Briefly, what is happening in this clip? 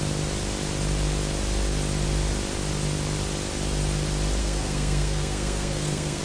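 Low hum and hiss with no other sound: the background noise of a silent film's empty soundtrack.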